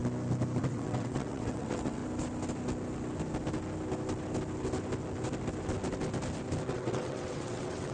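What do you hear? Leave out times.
Airboat engine and caged air propeller running steadily at speed, loud and unbroken. Frequent short crackles come from wind buffeting the microphone.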